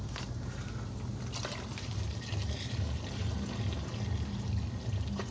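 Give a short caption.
Milk pouring from plastic packets into a large aluminium pot of hot water.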